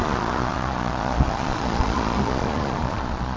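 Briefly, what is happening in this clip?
Car traffic passing on a wet street, a steady tyre hiss that swells as vehicles go by, with wind buffeting the microphone as a low rumble.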